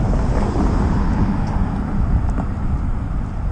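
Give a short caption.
Wind rushing over the microphone of a camera on a moving rider, a steady low rumble.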